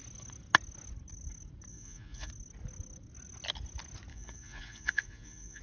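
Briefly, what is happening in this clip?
Crickets chirping steadily in a high, pulsing trill.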